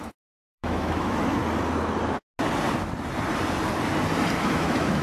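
Road traffic: car engines running and tyres on the road, with wind buffeting the microphone. The sound drops to total silence twice, briefly, just under a second in and about two and a half seconds in.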